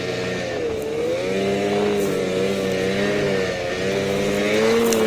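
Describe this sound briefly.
Ski-Doo Summit X 800R E-TEC snowmobile's two-stroke twin engine revving in repeated throttle bursts.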